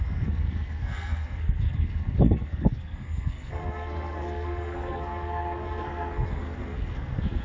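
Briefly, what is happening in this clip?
A Canadian National freight locomotive's horn sounds in the distance as the train approaches.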